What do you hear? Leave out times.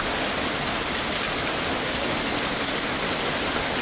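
Heavy rain falling steadily on surfaces: a dense, even hiss flecked with fine drop ticks.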